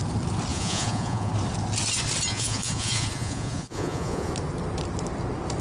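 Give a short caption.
Large cucumber or squash leaves rustling as a hand pushes through the vines.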